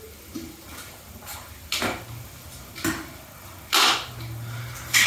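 Handling noises as a water bottle is put down and a jump rope picked up: a few light knocks and clicks, a sharper knock about three and a half seconds in, and a short rattle near the end.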